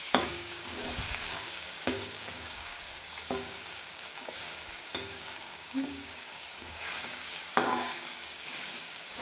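Chicken pieces frying and sizzling in oil in a metal pan while a metal spoon stirs them, clinking and scraping against the pan every second or two.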